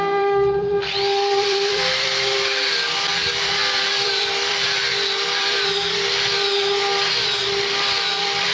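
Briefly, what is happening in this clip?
Electric angle grinder fitted with a sanding disc, whining steadily.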